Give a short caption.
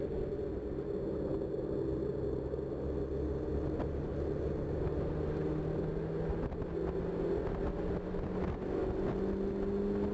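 1999 Mazda Miata's 1.8-litre four-cylinder engine accelerating on track.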